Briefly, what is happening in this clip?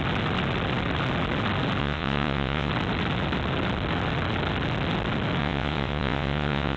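Motorcycle riding at road speed: the engine runs steadily under a heavy, even rush of wind on the microphone.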